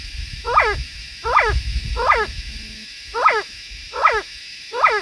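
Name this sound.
partridge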